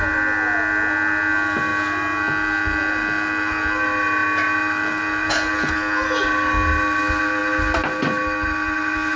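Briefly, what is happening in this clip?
Hot air rework station blowing on a laptop motherboard to heat and solder in an SMD capacitor.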